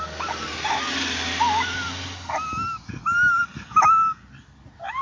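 A boy's high-pitched squeals and whines: several short wavering calls that slide up and down in pitch. A steady rushing noise runs under the first half and stops about two and a half seconds in.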